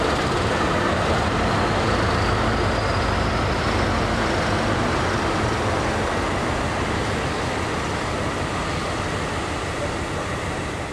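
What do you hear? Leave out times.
Diesel locomotive engine running, a steady heavy rumble with a faint high whine that rises slightly in pitch. It eases a little.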